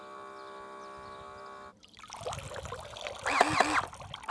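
Electric water gun's built-in pump humming steadily as it draws pool water in through its submerged tip. About two seconds in, the hum stops and water splashes and trickles from the gun, with a louder pitched sound that swoops up and down several times.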